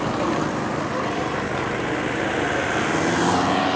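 Team follow car driving past close behind a time-trial cyclist. Its engine and tyre noise is steady and grows louder toward the end as the car draws level.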